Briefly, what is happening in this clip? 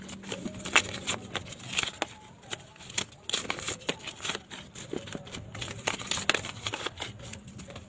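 Paper envelopes being opened and rupiah banknotes handled and sorted by hand: irregular crinkling and rustling of paper, with many short sharp crackles.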